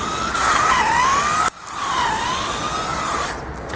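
Electric motor of a radio-controlled Huan Qi mini buggy whining, its pitch rising and falling as the buggy speeds up and slows. The sound breaks off suddenly for a moment a little under two seconds in, then the whine resumes.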